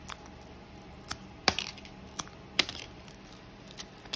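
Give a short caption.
Frozen pineapple juice cracking and popping free of a silicone pop-it fidget toy as it is flexed and pressed, with the frozen pieces dropping onto a paper plate. Irregular sharp clicks and crackles, some single and loud, some in quick clusters.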